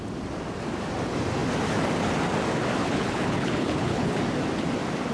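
Ocean surf breaking and washing up the beach, a rushing noise that swells over the first two seconds and then holds.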